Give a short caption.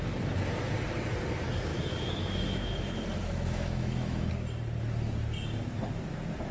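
Steady street traffic with vehicle engines, over fishballs sizzling as they deep-fry in a wok of oil.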